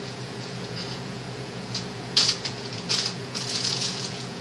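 Hands rustling and shuffling crocheted lace pieces, in short scratchy bursts starting about two seconds in, over a low steady hum.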